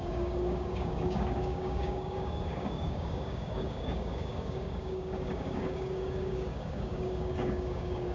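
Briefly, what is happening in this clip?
DFW Skylink automated people-mover train running along its elevated guideway, heard from inside the car: a steady low rumble with a constant motor whine over it.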